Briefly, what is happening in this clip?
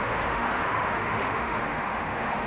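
Road traffic on a city street: a car driving past.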